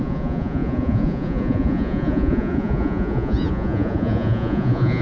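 Steady city traffic din with a vehicle engine's low hum. A few short high squeaks come about three and a half seconds in, and near the end a higher whine joins as the noise swells a little.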